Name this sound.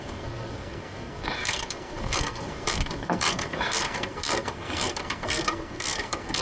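ratchet spanner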